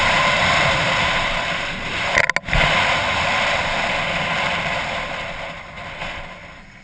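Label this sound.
wind noise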